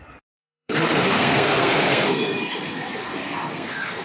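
Heavy rain pouring down, a steady rushing hiss that starts abruptly about a second in, louder for its first second and a half and then settling to a lower, even level.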